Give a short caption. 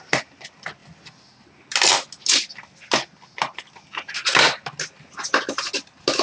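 Thin cardboard pack boxes being torn open by hand and the card packs pulled out.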